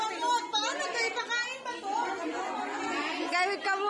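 Overlapping chatter of several people talking at once, with no one voice standing out clearly.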